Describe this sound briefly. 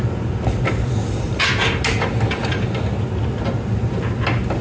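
A sleeved PCIe 8-pin power cable and its plastic connector being handled and pushed into a graphics card's power socket: rustling and several short sharp clicks, over a steady low hum.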